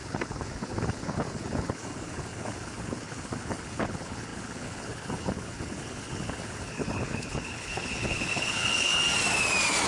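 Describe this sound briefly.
Lockheed Martin F-35C's single Pratt & Whitney F135 jet engine whining steadily as the jet taxis and holds at the catapult, its pitch shifting a couple of times.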